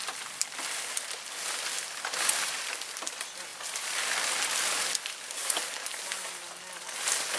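Nylon tent fabric rustling and swishing in swells as it is lifted and pulled up, with scattered sharp crackles.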